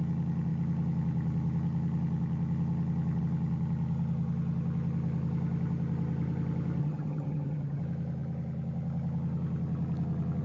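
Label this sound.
truck exhaust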